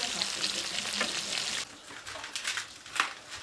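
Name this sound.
frying fish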